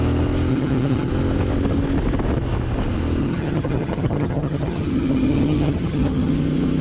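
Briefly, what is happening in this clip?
CFMOTO 450MT motorcycle's parallel-twin engine pulling the bike along, its revs rising and falling with the throttle and gear changes.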